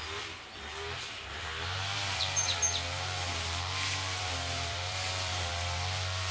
Soundscapes > Nature
24h ambiance pt-09 - 2025 04 16 15h00 - 18H00 Gergueil Greenhouse
Subject : One part out of ten of a 24h MS recording of Gergueil country side. Recorded inside a Greenhouse. Date YMD : Project starting at 20h20 on the 2025 04 15, finishing at 20h37 on the 2025 04 16. Location : Gergueil 21410, Côte-d'Or, Bourgogne-Franche-Comté. Hardware : Zoom H2n MS, Smallrig Magic-arm. At about 1m60 high. Weather : Rainy, mostly all night and day long. Processing : Trimmed added 5.1db in audacity, decoded MS by duplicating side channel and inverting the phase on right side. (No volume adjustment other than the global 5.1db).
2025, 21410, April, Bourgogne-Franche-Comte, Cote-dor, country-side, field-recording, France, Gergueil, green-house, H2N, late-afternoon, Mid-side, MS, plastic, rain, raining, rain-shower, Rural, weather, windless, Zoom-H2N